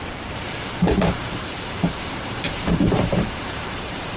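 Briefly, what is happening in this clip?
Kitten's paws knocking and tapping on the lid of a clear plastic storage box, in short irregular clusters.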